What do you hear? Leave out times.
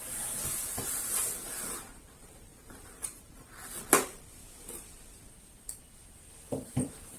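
A cardboard shipping box being opened by hand: a blade slitting the packing tape, tape tearing, and the cardboard flaps being folded back.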